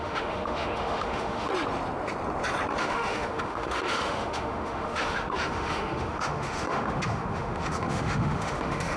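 Tennis rally: racquets striking the ball in sharp single hits, one about every one and a half seconds, with lighter footfalls and scuffs in between.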